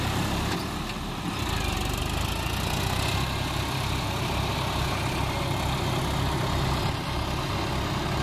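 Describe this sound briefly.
Tractor diesel engines running steadily as the tractors work through a flooded, muddy paddy field, a continuous low chugging.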